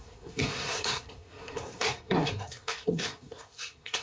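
People eating at the table: several short wet smacks and clicks of chewing and lips, and fingers working rice and curry, spaced about a second apart.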